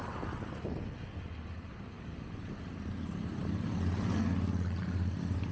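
A motorcycle engine passing close by in the oncoming lane, growing louder from about halfway through and loudest near the end, over wind noise on the microphone.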